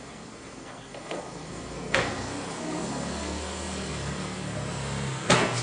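A few sharp knocks and clunks, the loudest about five and a half seconds in, over a low steady hum that sets in about halfway through.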